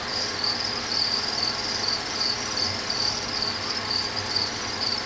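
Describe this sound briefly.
Crickets chirring steadily and continuously in a high pitch, a fast shimmering trill that never stops.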